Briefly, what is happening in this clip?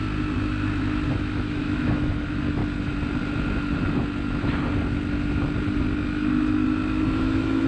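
Beta RR 125 LC enduro motorcycle's single-cylinder engine running at steady riding revs.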